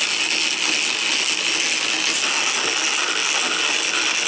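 Clockwork wind-up caterpillar toy running across a tabletop, its spring mechanism giving a steady, fast rattling whir.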